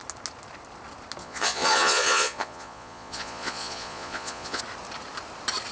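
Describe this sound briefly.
A packet rustling.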